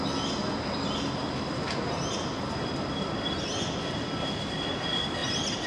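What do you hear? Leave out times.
Bombardier Flexity 2 light-rail tram running slowly past at close range: a steady rumble of wheels on rail with a high, steady electric whine.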